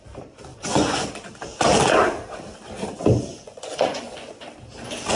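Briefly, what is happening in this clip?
Old wall-to-wall carpet being ripped up from the floor by hand: a series of tearing, scraping pulls and rustling as the cut pieces are peeled back and lifted.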